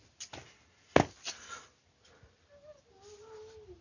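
Treated 2x4 boards knocking together on concrete as one is set down on the other, with one sharp knock about a second in. Near the end comes a faint, drawn-out, wavering call that falls slightly in pitch, like an animal's or a voice.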